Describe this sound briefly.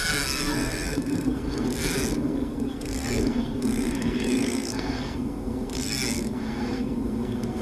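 A fixed-spool spinning reel being cranked to retrieve a small lure, its gears whirring in short, uneven spurts.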